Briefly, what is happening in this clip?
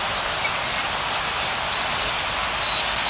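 Outdoor nature ambience: a steady rain-like hiss with birds chirping now and then on top, short whistled chirps several times through.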